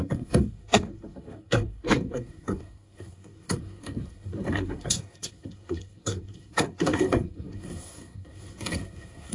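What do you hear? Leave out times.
Pliers and a spanner clicking and scraping against the brass nuts of a compression-fitting isolation valve on copper pipe as the nuts are tightened, in irregular bursts of metal clicks.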